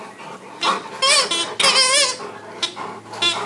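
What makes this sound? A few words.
squeaky toy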